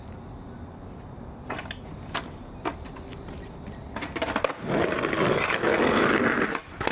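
Skateboard: a few sharp clacks, then the wheels rolling on an asphalt path for about two seconds, ending in more sharp clacks of the board.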